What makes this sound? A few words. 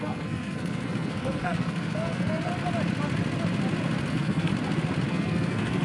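go-kart engine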